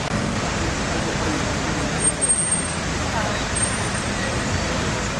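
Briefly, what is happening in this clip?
Busy street ambience.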